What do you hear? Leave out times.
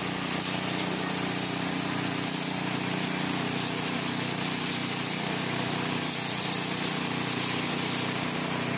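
A motor-driven machine running steadily.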